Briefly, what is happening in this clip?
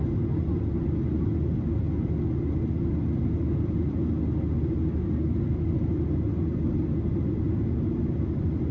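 Cabin noise inside a Boeing 737-800 climbing after takeoff. The CFM56-7B engines and the rushing air make a steady low roar, with a faint steady whine above it.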